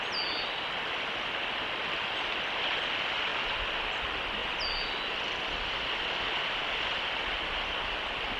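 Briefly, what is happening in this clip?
Steady rushing outdoor noise of wind and surf.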